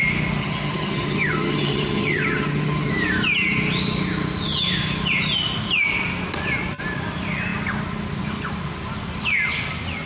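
Short, high-pitched animal calls, each sliding down in pitch, repeated irregularly over a steady low hum.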